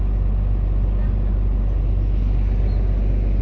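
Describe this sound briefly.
Intercooled diesel engine of a Mercedes-Benz OH1521 coach idling steadily, an even low hum.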